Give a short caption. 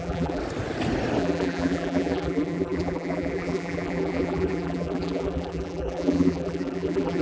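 Sea waves washing against the rocks of a breakwater, with wind buffeting the microphone.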